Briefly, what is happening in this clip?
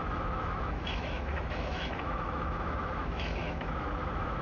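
Cricut Maker cutting machine running a foil transfer job: the carriage motors drive the foiling tip in repeated short moves. A steady hum underneath.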